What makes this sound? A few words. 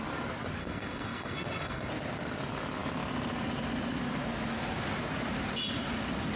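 road traffic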